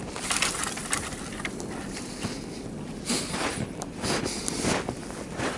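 Footsteps crunching through deep fresh snow, an uneven run of steps.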